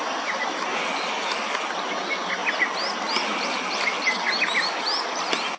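Small birds calling in short chirps and quick upswept notes over a steady outdoor hiss and high insect trilling that comes and goes. It all cuts off suddenly just before the end.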